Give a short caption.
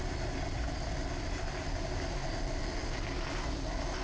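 Steady low rumble and hiss of wind and handling noise on a hand-carried action camera, with a few faint clicks scattered through it.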